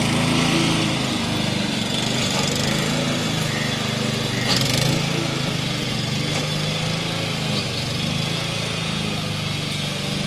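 Walk-behind petrol lawn mower running steadily while cutting dry grass, its engine note even throughout.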